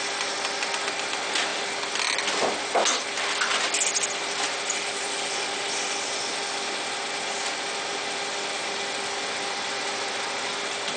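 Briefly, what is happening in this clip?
Jet TL-25 turret lathe running with a steady hum, broken by sharp metallic clanks as the turret and levers are worked.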